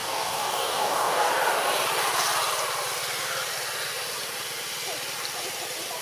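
A steady rushing noise, with no clear pitch, that builds over the first two seconds and then slowly fades, with one sharp click just after the start.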